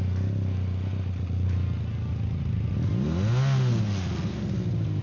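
Motorcycle engine idling steadily, with a single throttle blip about three seconds in that rises and falls within a second before settling back to idle.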